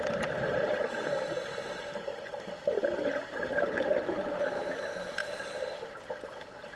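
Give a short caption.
Scuba diver breathing through a regulator, heard underwater.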